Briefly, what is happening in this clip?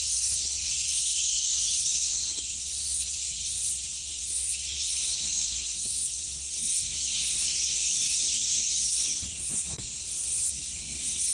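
A dense summer insect chorus.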